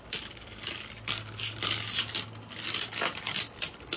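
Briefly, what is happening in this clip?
Beyblade Burst Pro Series tops, Brave Valtryek against Roar Balkesh, spinning in a plastic Hasbro stadium and clashing, giving sharp irregular clicks as they strike each other and the stadium walls.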